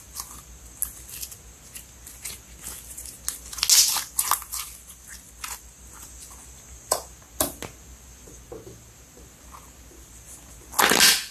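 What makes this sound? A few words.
slime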